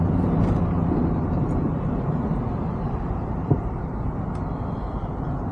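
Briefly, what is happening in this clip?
Car engine and road noise heard from inside the cabin while driving slowly.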